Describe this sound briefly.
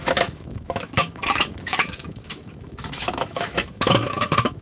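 Rapid, irregular clattering and knocking of plywood workbench parts being handled and fitted together, many sharp knocks in quick succession.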